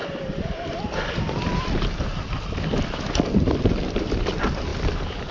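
Mountain bike ridden fast down a dirt forest trail: tyres rumbling over the ground with frequent clattering knocks of the bike over bumps, and wind buffeting the helmet camera's microphone.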